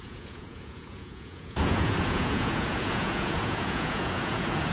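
Steady hiss of heavy rain and running floodwater, fairly quiet at first. About two seconds in it jumps abruptly to a much louder, dense, even rush that holds steady.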